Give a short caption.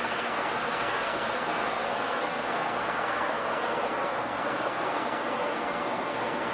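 Two NOHAB MY-class diesel locomotives, with two-stroke EMD engines, working hard at the head of a loaded timber train.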